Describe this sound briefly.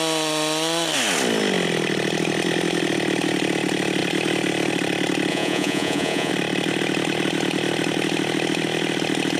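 Husqvarna chainsaw running at full throttle, cutting into the base of a large hard maple trunk, its engine pitch wavering as the bar bogs and recovers in the wood.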